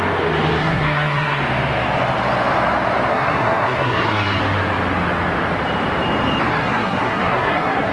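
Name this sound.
traffic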